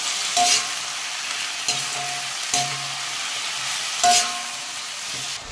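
Fiddlehead fern (lingda) and sliced onions frying in mustard oil in a kadhai, with a steady sizzle. A spatula stirs the vegetables and scrapes against the pan four times, each stroke with a brief metallic ring.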